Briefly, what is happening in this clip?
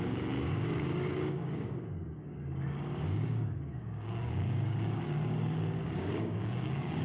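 Demolition derby cars' engines revving hard in repeated rising and falling surges as the cars push against each other.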